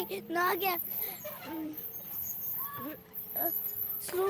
Zemun, (Children's poem) Belgrade - Decija pesmica (Childern's poem)